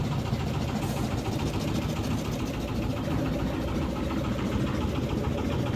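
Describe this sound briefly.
A site concrete mixer's engine running steadily under load.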